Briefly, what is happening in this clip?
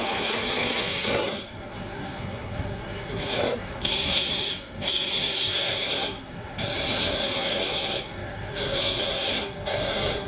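Gouge cutting a spinning mahogany spindle on a wood lathe: a continuous scraping hiss in repeated passes, dropping away briefly about a dozen times as the tool eases off, over the lathe's steady motor hum.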